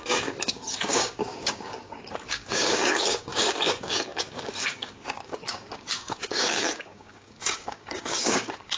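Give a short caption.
Marrow being sucked and slurped out of a hollow braised bone, close to the mouth. There are several longer slurps and many irregular wet mouth clicks and smacks in between as it is chewed.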